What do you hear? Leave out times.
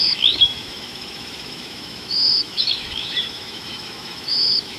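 Wild birds chirping over a steady, high insect drone.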